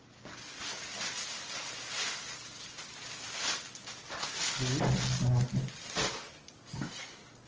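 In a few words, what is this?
knocks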